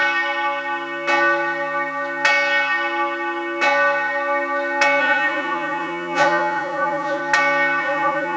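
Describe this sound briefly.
The church bell Peter, 143 cm across, tuned to C-sharp (cis1) and cast by the Fischer brothers of Trnava in 1930, is swinging and ringing up close in its belfry.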